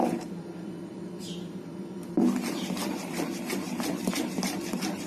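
Spoon stirring thick idli batter in a stainless steel bowl: soft scraping with light clicks of the spoon against the steel, and one sharper knock about two seconds in.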